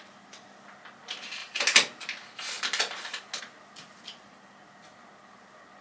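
Small handling noises: a click, then a cluster of short rustles and taps from about one to four seconds in, and a couple of light clicks after.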